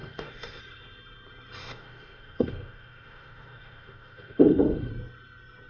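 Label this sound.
knock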